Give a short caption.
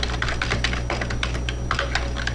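Typing on a computer keyboard.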